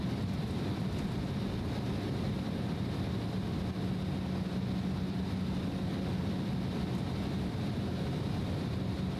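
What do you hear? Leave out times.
Cabin noise inside an Embraer E190 airliner taxiing. Its two GE CF34 turbofan engines run at taxi thrust, a steady dense rumble with a constant low hum.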